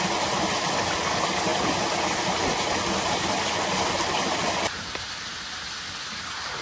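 Shallow seawater trickling and washing over rocks at the shoreline, a steady rushing. About four and a half seconds in it cuts suddenly to a quieter, softer wash.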